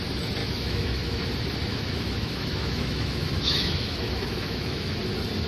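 Steady low rumble of a shopping-mall escalator running while being ridden down, with a brief hiss about three and a half seconds in.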